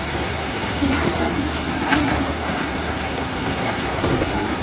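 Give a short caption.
Hyundai excavator's diesel engine running steadily under load.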